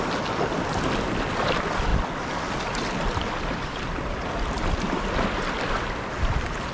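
Choppy sea water lapping and splashing against a sea kayak's hull, with scattered small splashes, and wind rumbling on the microphone.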